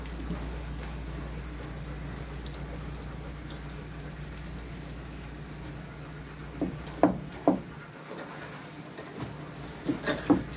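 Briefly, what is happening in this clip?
Water spraying from a handheld hose nozzle onto a German Shepherd's wet, lathered coat in a bathing tub as the dog is rinsed: a steady hiss with splashing. Now and then sharp knocks stand out.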